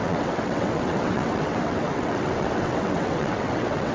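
River water running: a steady rushing noise.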